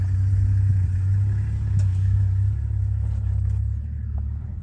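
Motor vehicle engine idling with a steady low hum, growing a little quieter near the end.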